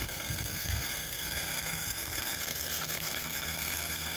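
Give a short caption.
MIG welder running flux-core wire, welding quarter-inch-wall steel tubing with a steady crackling hiss. The arc runs in three beads.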